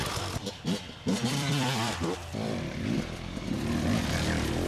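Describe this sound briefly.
Enduro dirt bikes revving on the throttle, engine pitch rising and falling, in a string of short passes that cut abruptly from one bike to the next.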